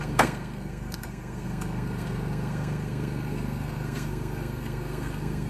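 Sharp metallic clack from the trailer's rear door latch about half a second in, followed by a few lighter clicks, over a steady low engine hum.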